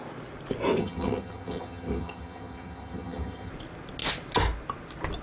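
Aluminium soda can being opened: two sharp cracks from the pull tab, about a third of a second apart, a little past the middle.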